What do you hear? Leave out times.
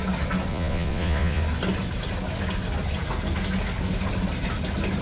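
Water pouring steadily into a fish pond, a continuous splashing rush.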